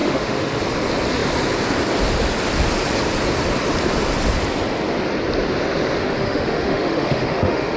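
Fast river water rushing and breaking into whitewater around a small inflatable raft, a steady churning of a river running high with spring runoff.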